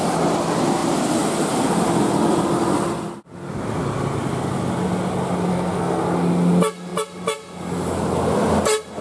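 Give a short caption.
Tour-bus telolet horns, multi-tone air horns, sounding a run of steady notes over bus engine noise.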